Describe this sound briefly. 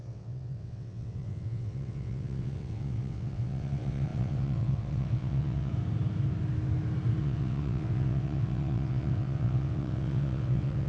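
Twin J79 turbojets of an RF-4E Phantom II running on the runway.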